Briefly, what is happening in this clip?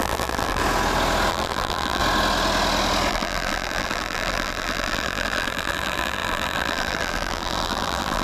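Farm tractor engine running steadily while pulling a potato digger through the rows.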